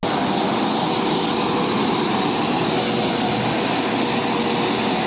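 Rubber-tracked compact combine harvester running steadily under load while cutting and threshing standing rice: a loud, even machine din with a steady hum running through it.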